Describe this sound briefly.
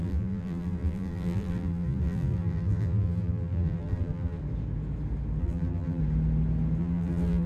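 Bus engine and drivetrain running while under way, heard from inside the saloon near the front; the engine note steps up and down in pitch several times as the bus accelerates and changes gear, with a few brief knocks from the bodywork.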